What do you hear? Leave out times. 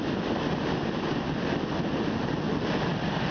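Motorcycle cruising at a steady speed: wind rushing over the microphone over a steady engine drone, with no change in revs.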